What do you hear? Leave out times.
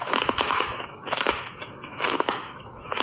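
Hard ice chips coated in matcha powder being bitten and chewed.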